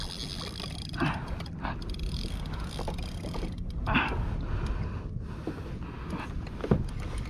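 Steady rumble of wind and water on a kayak at sea, with a few short knocks and rustles as a fishing rod and reel are worked against a hooked fish.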